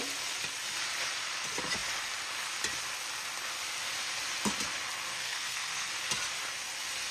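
Boiled, shredded pork sizzling steadily as it fries in hot oil in a stainless-steel pan. A metal spatula stirring it clicks and scrapes against the pan every second or two.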